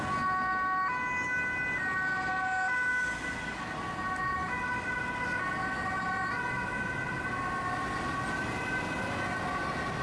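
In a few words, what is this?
ambulance siren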